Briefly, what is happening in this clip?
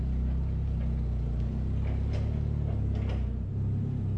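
Forklift engine running as the forklift drives up, its pitch rising and falling a little with the throttle, with a few light metallic knocks over it.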